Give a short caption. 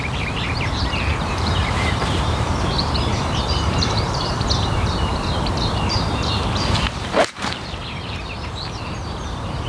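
Small birds chirping and singing steadily in the background.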